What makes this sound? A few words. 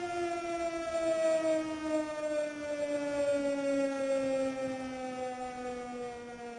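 siren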